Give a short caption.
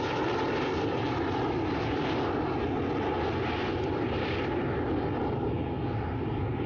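Pilatus PC-24 business jet's twin Williams FJ44 turbofans at takeoff thrust.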